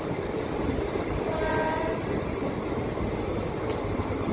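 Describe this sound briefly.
MEMU passenger train running, a steady rumble of wheels and coaches heard from on board.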